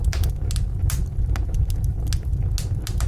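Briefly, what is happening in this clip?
Wood fire crackling in a fireplace: irregular sharp pops and snaps, a few louder ones scattered through, over a steady low rumble of the burning.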